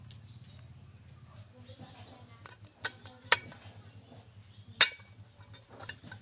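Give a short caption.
Metal motorcycle transmission parts of a Haojue engine clinking as they are handled and taken apart: a handful of sharp metallic clinks.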